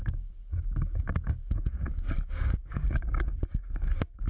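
Choppy water slapping against a small boat's hull, with irregular knocks and splashes over a low rumble.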